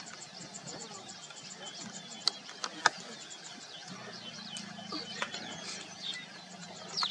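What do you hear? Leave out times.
Wild birds calling: many short, quick, falling chirps, scattered through the whole stretch, with a few sharp clicks.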